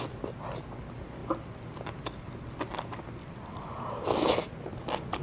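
A person eating spicy ramyun noodles close to the microphone: a slurp at the start and a longer, louder slurp about four seconds in, with small wet clicks of chewing in between.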